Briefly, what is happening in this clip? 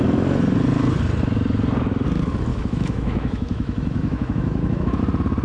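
Honda CRF250F dirt bike's single-cylinder four-stroke engine being ridden around a motocross track, revving up and falling back repeatedly through throttle and gear changes.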